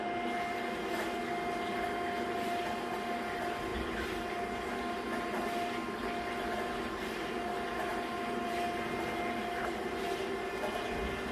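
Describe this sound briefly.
Okamoto ACC-1224-DX surface grinder running under power: a steady mechanical hum with several constant whining tones.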